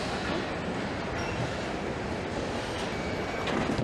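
Steady background noise of a car assembly hall, with a few sharp knocks near the end.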